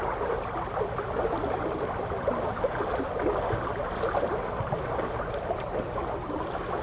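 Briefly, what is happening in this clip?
Water rushing and churning out of a river sluice gate.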